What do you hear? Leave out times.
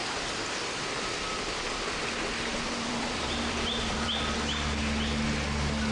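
Rainforest ambience.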